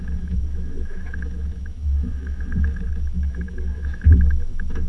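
Steady low rumble aboard a sport-fishing boat on open water, with a faint fluttering higher sound over it and a sudden low bump about four seconds in.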